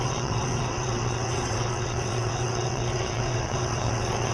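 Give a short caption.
A steady chorus of crickets chirping without pause, over a constant low hum.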